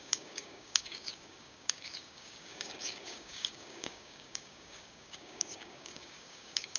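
Metal knitting needles clicking and tapping against each other at an irregular pace as stitches are worked in one-purl, one-knit ribbing, with a soft rustle of yarn between the clicks.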